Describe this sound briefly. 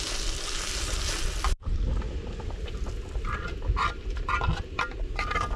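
Food frying in a pan with a steady sizzle while a spoon stirs and scrapes against the pan in runs of quick strokes.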